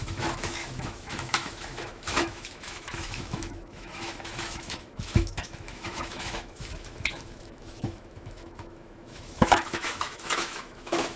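Plastic shrink wrap crinkling and tearing on a Panini Select football card box, then the cardboard box being opened and its foil packs pulled out and stacked, with sharp knocks about five seconds in and again about nine seconds in.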